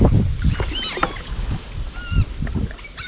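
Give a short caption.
A big flock of birds calling overhead with many short, arched, repeated cries as they feed on fish at the surface, over low knocks and water noise from a paddled plastic kayak.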